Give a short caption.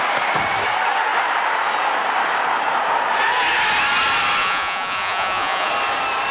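Steady ballpark crowd noise from a World Series crowd after a three-run home run.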